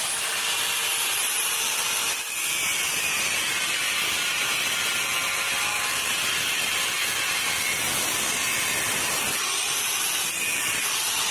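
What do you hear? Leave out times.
Handheld angle grinder with a cutting disc running and cutting through steel square tubing.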